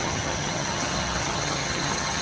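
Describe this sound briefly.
Multi-layer belt dryer for puffed snacks running with its chain-driven conveyors: a steady machinery noise with a few steady high-pitched whine tones over it.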